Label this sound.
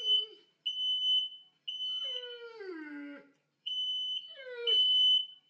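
fire alarm, dog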